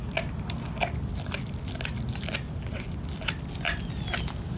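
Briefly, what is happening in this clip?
Dog chewing raw beef ribs, its teeth crunching and cracking the rib bones in scattered sharp crunches.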